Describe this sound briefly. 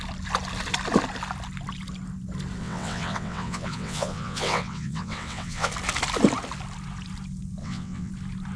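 Water splashing and sloshing around a kayak as a hooked fish thrashes at the surface, with short knocks and clicks scattered through and a steady low hum underneath.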